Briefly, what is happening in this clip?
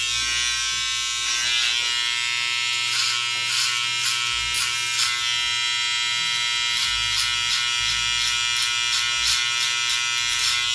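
Electric hair clipper running with a steady buzz while it cuts beard hair along the jawline, with frequent small crackles as the blades bite through the whiskers.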